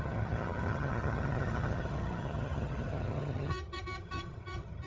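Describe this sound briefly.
Heavy trucks' diesel engines running as they drive slowly past.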